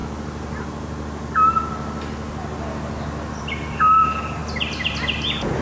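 An owl's short whistled hoot, heard twice about two and a half seconds apart, with a quick run of higher bird chirps about five seconds in, over a faint low steady hum.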